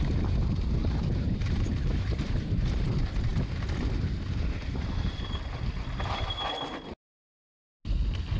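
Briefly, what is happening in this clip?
Wind buffeting the microphone over the rolling tyre and trail noise of a mountain bike descending a dirt and leaf-covered forest trail.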